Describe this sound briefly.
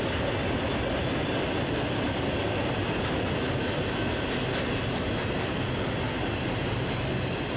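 Union Pacific double-stack intermodal container train passing, its well cars' wheels running on the rails in a steady, loud noise.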